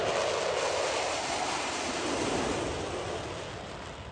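Roar of a jet aircraft flying past, its pitch dropping as it goes by and the sound fading steadily as it moves away.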